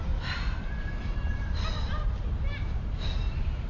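A woman breathing out hard three times, about once every second and a half, with each knee-tuck rep, over a steady low background rumble.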